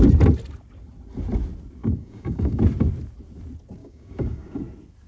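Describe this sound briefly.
Dull thumps and knocks on a canoe hull as a stone anchor is set, several at irregular moments.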